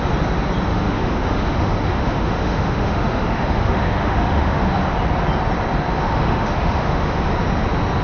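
Steady low rumble of outdoor background noise, with a faint thin whine coming in near the end.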